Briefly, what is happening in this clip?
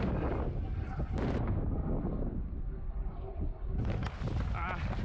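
Stunt scooter wheels rolling fast down a wooden drop-in ramp, with wind buffeting the microphone.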